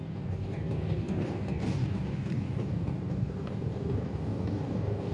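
A motor vehicle engine running steadily at idle, a low even rumble, with a couple of faint light clicks.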